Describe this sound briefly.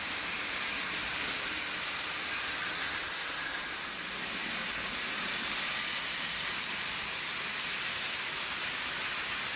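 Märklin HO model trains running on the layout's track: a steady, even rushing noise of motors and wheels on rail.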